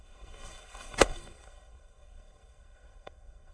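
A 54-degree wedge chip shot: a short swish of the swing, then about a second in one sharp, crisp click as the clubface strikes the golf ball.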